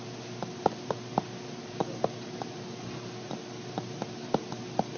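Stylus tip tapping and clicking on a pen tablet during handwriting: faint, irregular clicks, about three a second.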